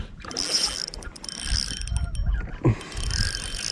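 Fishing reel being cranked, a whirring broken by clicks, as a hooked smallmouth bass is reeled in.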